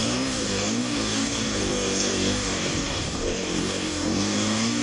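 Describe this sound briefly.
Dirt-bike engine heard from on board while riding a trail, its revs rising and falling quickly and unevenly with the throttle over rough ground, under a steady rush of wind and road noise.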